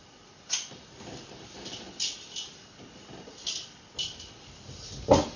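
A metal telescopic selfie stick being handled: about six sharp clicks with some scraping as the phone is taken off its clamp and the pole is slid shut. The loudest click comes about a second before the end.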